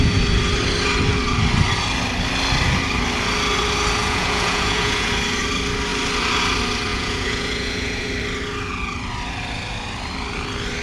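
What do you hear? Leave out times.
Scale MD 520 radio-controlled helicopter flying, its rotor and motor mixed with the turbine whine of an Aerosound scale-sound module. The tones sweep up and down as it moves.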